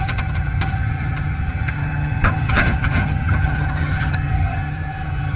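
Hydromak paving machine's engine running steadily, with a few sharp clacks from the Probst paver clamp and arms about halfway through.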